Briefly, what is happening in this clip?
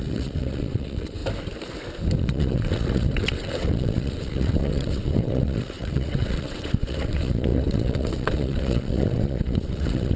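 Mountain bike descending a rough dirt trail at speed: wind rushing over the camera's microphone, with frequent knocks and rattles from the bike running over the uneven ground.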